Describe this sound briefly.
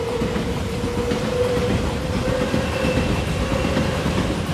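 Nankai Koya Line electric commuter train passing over a level crossing.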